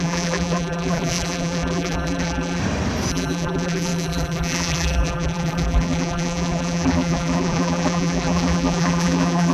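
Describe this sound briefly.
A freight train's cars rolling past close by: a steady, loud rumble and rattle of steel wheels on the rails. Brief high-pitched wheel squeals break through several times.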